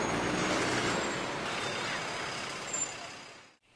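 Street traffic ambience: a steady wash of vehicle noise with engines and a short sharp sound about three seconds in, fading out near the end.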